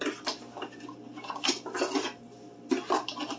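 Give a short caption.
Plastic measuring spoon scooping sugar from its container: a string of short scrapes, taps and clinks.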